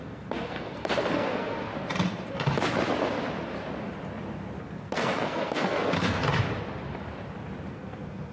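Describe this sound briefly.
Fireworks display: clusters of sharp bangs from bursting shells, each bang trailing off in a long echo, with quieter gaps between the clusters.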